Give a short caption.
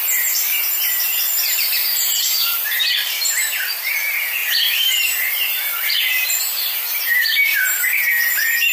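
Many birds chirping and calling at once: a busy, unbroken chorus of short, high notes and quick trills.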